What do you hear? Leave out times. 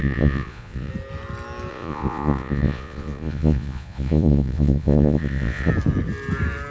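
A herd of cows and calves mooing, one call after another, with several calls overlapping. Some calls are drawn out and arching, others are short and higher.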